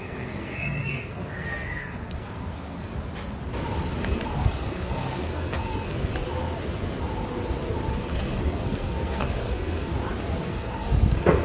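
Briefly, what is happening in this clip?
Birds chirping outdoors in many short, quick calls.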